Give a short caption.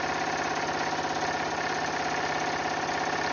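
Mamod-based horizontally opposed twin-cylinder model steam engine running steadily under steam, a continuous fast mechanical running sound at an even speed.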